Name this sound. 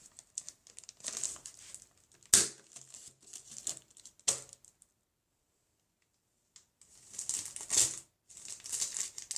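plastic wrap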